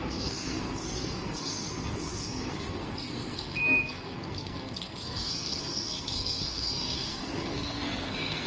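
The Proton Iriz's aftermarket keyless smart alarm gives one short, high beep about three and a half seconds in. Birds chirp in the background.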